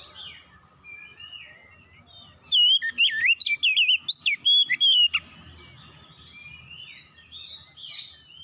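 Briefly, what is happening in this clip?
Oriental magpie-robin singing.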